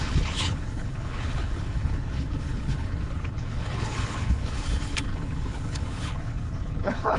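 Wind buffeting the microphone over the noise of the boat and sea, a steady low rumble, with a couple of faint clicks. Near the end a warbling pitched sound starts.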